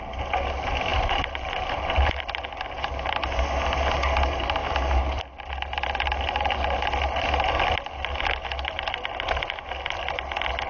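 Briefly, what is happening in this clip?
Wind buffeting the microphone of a moving action camera, a heavy low rumble, over a steady whir of travel with frequent small rattles and clicks.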